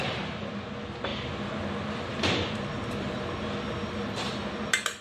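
Salad being tossed by hand in a stainless steel mixing bowl: a continuous rustling, rumbling scrape of the bowl and leaves. It stops abruptly about five seconds in.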